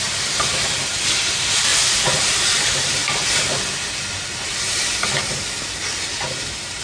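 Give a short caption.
Squid pieces frying in spiced masala in a pot, sizzling while a spatula stirs and scrapes through them with scattered clicks. The sizzle slowly dies down.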